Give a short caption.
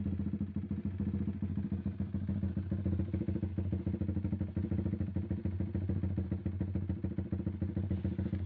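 Yamaha Vixion's single-cylinder four-stroke engine idling steadily through an aftermarket RCB slip-on exhaust, a deep, bass-heavy exhaust note with an even fast pulse.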